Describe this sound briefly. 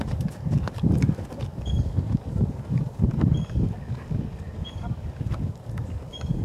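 A horse cantering on arena sand, its hoofbeats thudding stride after stride, with a short high squeak repeating at a steady rhythm.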